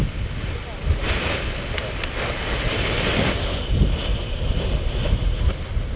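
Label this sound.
wind noise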